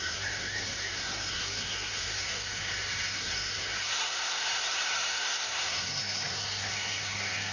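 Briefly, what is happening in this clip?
Construction-site machinery running: a steady low hum under high motor whines.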